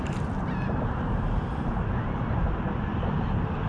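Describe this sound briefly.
Steady low outdoor rumble.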